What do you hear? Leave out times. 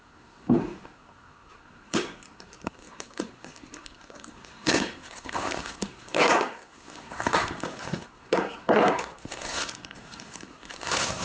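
Plastic shrink-wrap being slit and peeled off a boxed product: a few sharp clicks.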